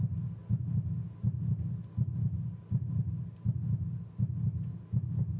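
Heartbeat-like low pulse in the dance's soundtrack: a deep, often doubled thud repeating about every three-quarters of a second, with a faint steady high tone underneath.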